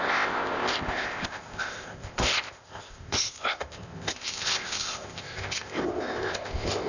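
Car engine idling, with a car door slammed shut about two seconds in; after the slam the engine is heard muffled, as from inside the cabin, and grows stronger near the end.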